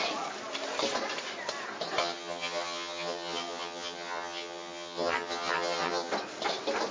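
Fried rice being stir-fried in a wok: a steady sizzle with the steel ladle repeatedly scraping and clacking against the wok as the rice is scooped and tossed.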